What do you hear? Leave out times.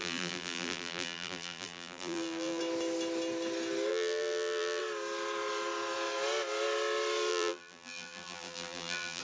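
Steam locomotive chime whistle sounding two long blasts of several notes together, typical of a grade-crossing signal.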